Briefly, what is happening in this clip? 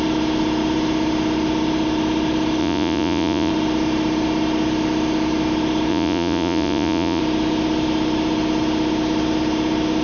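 Power drill running at a steady speed with a constant whine, as a Rescue Bit drills out a cobalt drill bit broken off in a grade 8 bolt.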